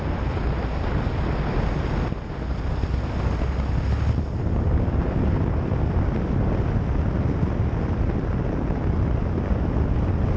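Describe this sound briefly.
Honda Varadero motorcycle riding steadily along a gravel road: engine and tyres on gravel under a loud rush of wind over the microphone. A thin high whistle comes and goes.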